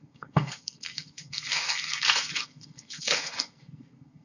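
Foil trading-card pack wrappers crinkling as hockey card packs are handled and opened by hand, in a few short bursts with one longer crinkle about two seconds in.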